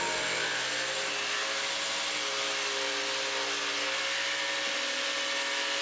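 A table-mounted saw with a thin up-and-down jigsaw-type blade, running steadily as it cuts through plywood.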